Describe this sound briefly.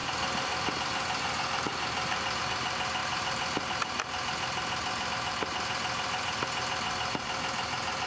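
A steady engine-like hum holding several fixed tones, with faint scattered pops.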